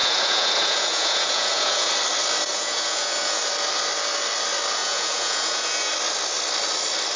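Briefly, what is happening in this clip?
Miter saw running at full speed.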